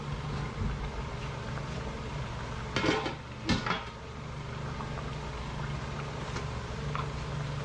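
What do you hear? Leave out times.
Metal ladle clinking against a metal wok now and then as a sauce is stirred, over a steady hum.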